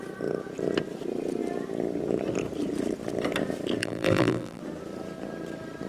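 A kitten purring close to the microphone, a steady low rumble with scattered faint rustles and clicks. About four seconds in there is one sharp, loud knock.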